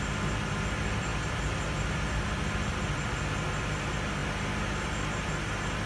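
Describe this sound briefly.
Steady low motor drone of an electric drill rig clamped over a cylinder of a stripped engine block, running without pause.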